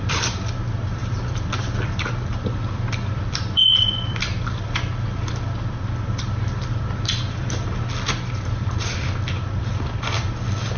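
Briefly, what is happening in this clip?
Close-miked eating of seafood boil: mouth clicks, lip smacks and soft bites while chewing, over a faint steady hum.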